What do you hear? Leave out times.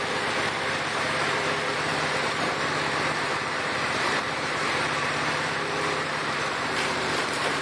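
Case 444 garden tractor's single-cylinder Kohler engine running steadily, driving the hydraulic pump of a homemade log splitter. A higher tone comes and goes a few times over the steady engine note.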